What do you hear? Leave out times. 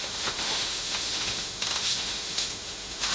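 Rustling of a wet-look faux leather catsuit as the wearer turns and moves in it, with scattered small ticks.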